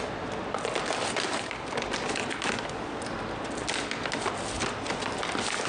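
Plastic bag of small parts crinkling and rustling as it is opened and handled, a dense run of sharp crackles that starts abruptly just after the beginning.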